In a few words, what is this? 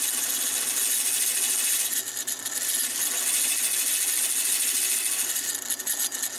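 drill press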